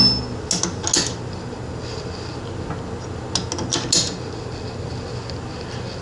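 Sharp metal clicks and clinks of a chuck key working the jaws of a four-jaw lathe chuck as they are gently snugged up. A couple come about a second in and a short cluster around four seconds, over a steady low hum.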